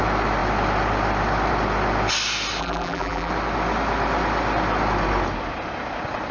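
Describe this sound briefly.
International DT466 7.6-litre inline-six diesel idling steadily.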